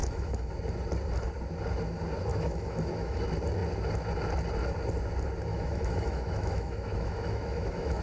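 Steady rumbling noise of a moving dog sled on a snowy trail, with wind buffeting the microphone of a camera riding on the sled and a few faint ticks.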